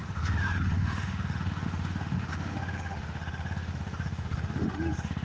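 Small motorbike engine running steadily at low speed on a rough dirt trail, a low even drone of firing pulses.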